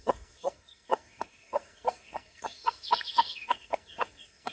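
Mother hen clucking in a steady run of short clucks, about three a second, while her newly hatched chicks peep faintly and high above, with a brief flurry of peeps about three seconds in.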